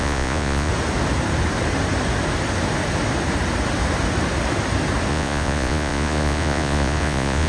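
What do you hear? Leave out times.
A loud, steady rushing noise spread evenly from deep to high pitches, with no breaks or separate events.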